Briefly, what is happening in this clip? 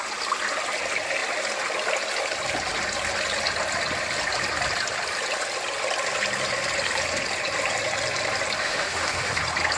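Water pouring into an aquaponics fish tank, splashing steadily on the surface.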